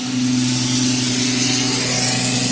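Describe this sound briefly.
A machine spraying something into the air.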